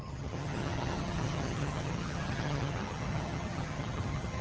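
Road traffic: cars driving past close by, a steady rush of tyres and engines with a low rumble, which swells about half a second in.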